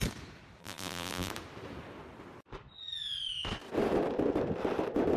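Fireworks going off: a sharp bang near the start, a quick cluster of bangs about a second in, another bang, then a falling whistle around the middle. A dense run of crackling pops follows and cuts off suddenly just before the end.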